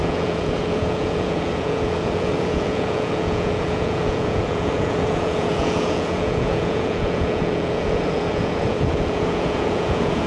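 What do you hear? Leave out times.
Motorbike riding in city traffic: steady engine drone with wind and road noise and a constant high hum.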